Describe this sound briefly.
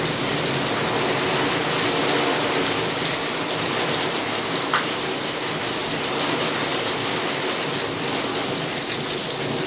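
Steady rain falling during a thunderstorm.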